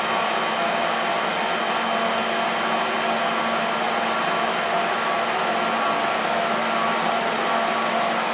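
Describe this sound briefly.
Stationary FS E.402B electric locomotive running its cooling blowers: a steady whirring with a constant electrical hum and a few held tones, unchanging throughout.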